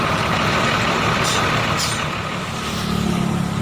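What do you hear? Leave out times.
Large diesel bus engines running.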